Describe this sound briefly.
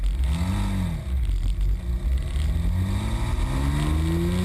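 Porsche 997.1 GT3's flat-six heard at the tailpipes through a GMG World Challenge exhaust system (headers, sport cats, centre section) while the car is driven.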